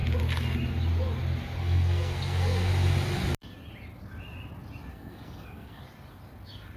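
A loud, steady low rumble that cuts off abruptly about three and a half seconds in. After it comes quieter outdoor background with faint, scattered bird chirps.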